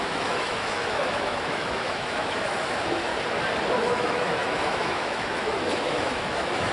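Steady splashing and churning of pool water as water polo players swim and grapple.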